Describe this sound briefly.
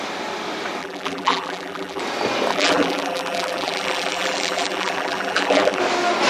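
Genesis hydraulic shear on an excavator working a pile of scrap structural steel: irregular metal clanks, bangs and scrapes as the jaws grab, shift and bite the steel, over the steady hum of the machine.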